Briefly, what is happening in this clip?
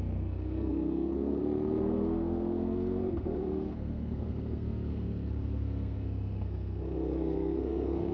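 The V-twin engine of a KTM 1290 Super Adventure S, heard through an aftermarket exhaust, accelerating.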